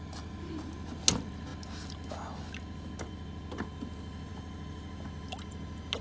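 Hands working inside a water dispenser's plastic reservoir tank with a little water in it: faint splashing and scattered knocks against the tank, the sharpest about a second in, over a steady low hum.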